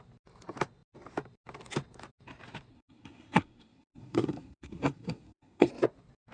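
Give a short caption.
Hands handling clear plastic containers and packaged food: a run of separate sharp clicks, taps and clacks as caps are fitted onto plastic bottles and items are set into a clear plastic fridge bin.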